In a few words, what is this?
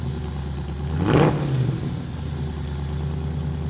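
truck engine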